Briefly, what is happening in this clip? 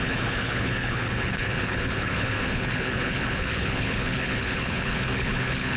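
Antique outboard motor running steadily at cruising speed, heard from aboard a small open aluminum boat, with the rush of water and wind.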